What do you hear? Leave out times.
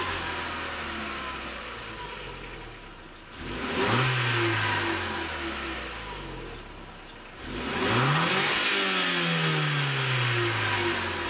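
Renault Mégane Coupé GT TCe 180's 1.6-litre turbocharged four-cylinder petrol engine, heard from outside at the exhaust, revved repeatedly with the car standing still. About eight quick rises in revs, each falling slowly back toward idle.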